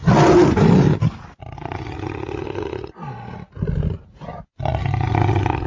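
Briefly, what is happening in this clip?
Jaguar roaring: a long run of separate hoarse calls of varying length, broken by a few brief gaps of dead silence.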